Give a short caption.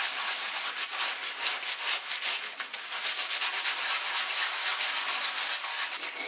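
Scouring sponge scrubbing metal moka pot parts in soapy water: a rasping rub in fast back-and-forth strokes.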